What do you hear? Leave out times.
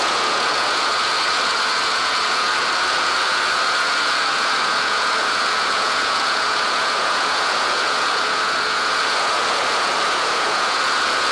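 Small aircraft engine and propeller running steadily at constant speed, close to the microphone, with a high droning whine over a rushing hiss.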